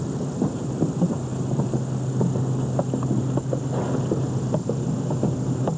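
Footsteps and knocks on a railed catwalk stairway as people climb it, with scattered short knocks over a steady low hum and rumble.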